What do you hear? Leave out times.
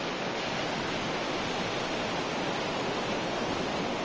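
Rough sea surf breaking and washing up a beach: a loud, steady rushing noise without separate wave crashes standing out.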